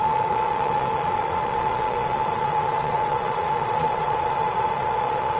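Zhuomao ZM-R5830 BGA rework station running its heating cycle: the hot-air head's blower fans make a steady hiss with a steady high whine over it, as the chip is heated toward solder-melting temperature.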